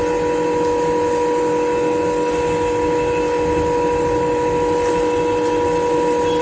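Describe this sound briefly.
A steady, even hum at a few fixed pitches that does not change; the soft folding of the batter is not heard over it.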